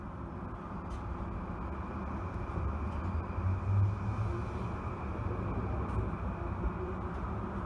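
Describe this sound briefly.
Yamanote Line electric commuter train running along the track, heard from on board.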